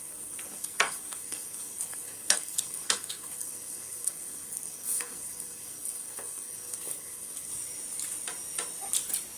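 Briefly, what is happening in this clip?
Eating sounds: chewing and wet mouth smacks, with fingers mixing rice on plates, heard as scattered soft clicks and smacks, a few sharper ones standing out, over a faint steady high-pitched hiss.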